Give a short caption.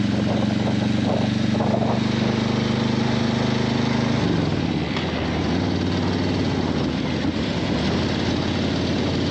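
Harley-Davidson Breakout 117's Milwaukee-Eight 117 V-twin running through a Vance & Hines Eliminator 300 slip-on exhaust while riding.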